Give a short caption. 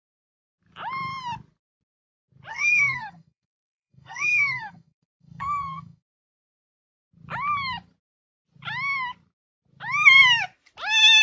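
Kitten meowing over and over.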